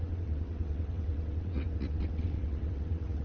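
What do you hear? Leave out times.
Steady low hum and rumble in a pause of speech.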